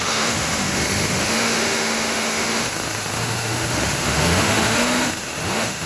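Homemade LEGO-brick piston engine running with a busy mechanical clatter, its speed dipping and picking up again a few times in the second half.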